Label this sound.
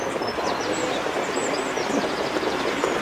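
horse hooves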